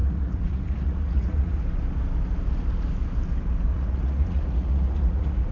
Muggia Triest, Italy - ship passing, engine drone
drone of a departing ship near Muggia.
(SD702, AT BP4025)
Muggia, Trieste, Italy